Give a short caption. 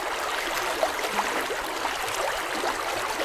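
A river flowing softly: a steady, even rush of water, with small splashes scattered through it.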